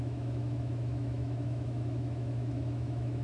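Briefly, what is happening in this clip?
A steady low hum that does not change.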